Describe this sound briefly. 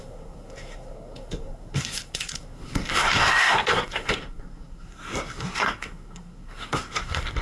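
Irregular crinkling and rustling of something being handled, with scattered light clicks and knocks.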